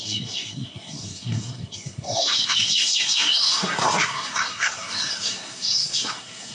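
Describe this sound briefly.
Small birds chirping and trilling, many quick high calls overlapping.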